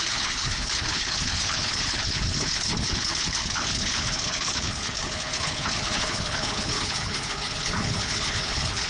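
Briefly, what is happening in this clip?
Sand sieving machine running: electric motors, belt conveyors and a screen working, with sand and grit pouring through and off the conveyor. A steady, dense hiss peppered with many small ticks and rattles.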